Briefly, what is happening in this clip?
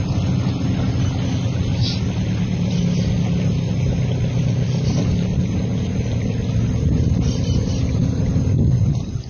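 Motorboat engine running steadily with a low drone.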